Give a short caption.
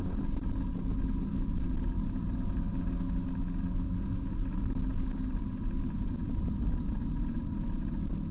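Mazda MX-5's four-cylinder engine heard from inside the cabin, driven hard around a track. Its pitch rises and falls as it accelerates and changes gear, over a low rumble of road noise.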